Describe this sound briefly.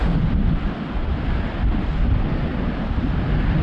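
Steady rushing of a small moorland stream.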